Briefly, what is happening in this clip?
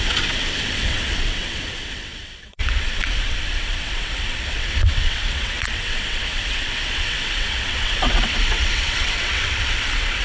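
Rushing whitewater of a flooded creek's rapids heard from a kayak, with paddle strokes in the water and a few sharp knocks.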